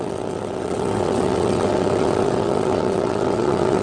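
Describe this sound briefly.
Predator 420cc single-cylinder four-stroke engine on a Mud-Skipper surface-drive mud motor, running steadily at speed with the boat under way.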